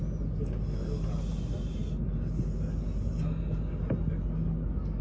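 Steady low hum inside a Fuxing EMU train's passenger car, with a high hiss that stops abruptly about three and a half seconds in and one sharp click a moment later.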